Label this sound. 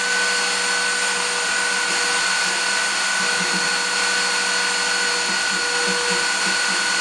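router spindle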